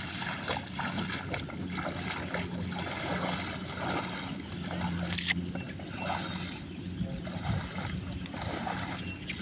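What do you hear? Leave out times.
Feet wading through shallow water and wet rice stubble.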